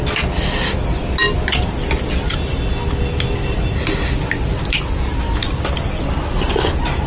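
Eating utensils clinking and tapping against a bowl as food is picked up, a scattering of light, separate clicks.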